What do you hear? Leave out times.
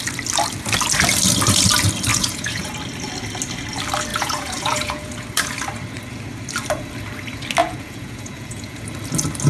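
Thin stream of water running from a kitchen faucet onto a ceramic plate.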